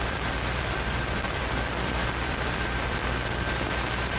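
Hiss and crackle of an old film soundtrack, with a steady low hum and a faint steady high whine underneath; no distinct event stands out.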